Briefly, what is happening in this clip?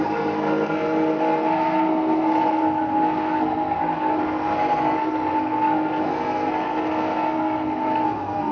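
Race car engine heard from inside the cockpit under load on track, its note holding fairly steady with tyre and road noise underneath.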